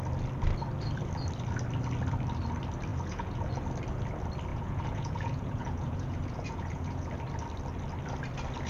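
Small tiered cascading fountain trickling steadily, water spilling from bowl to bowl with many small drips and splashes; faint.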